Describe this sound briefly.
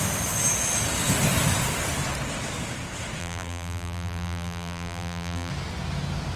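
Freight cars rolling past close by, their steel wheels squealing in shrill, shifting high-pitched tones over the rumble of the train.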